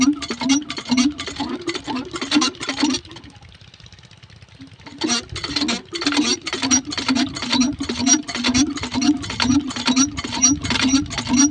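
Hand pump on a tube well being worked in quick, even strokes, about three a second, with a clank and a short water gulp on each stroke. It stops for about two seconds roughly a third of the way through, then picks up again at the same pace.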